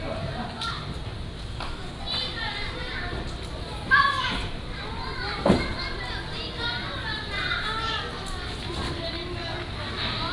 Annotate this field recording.
Small tribes, Traffic Sound, Yang calls